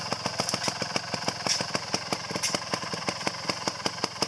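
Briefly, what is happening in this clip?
Sherco trials motorcycle engine idling with an even, rapid pulse while the bike is walked downhill.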